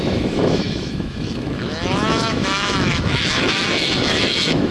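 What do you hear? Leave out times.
Modified 801+ cc race snowmobiles racing up a hill-cross course, their engines revving hard, the pitch sweeping up and falling back several times.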